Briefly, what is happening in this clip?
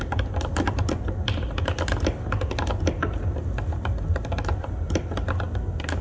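Continuous fast typing on an NJ68 mechanical keyboard with Gateron Yellow Milky linear switches on 67 g springs and OSA-profile keycaps: a dense, unbroken stream of keystroke clacks.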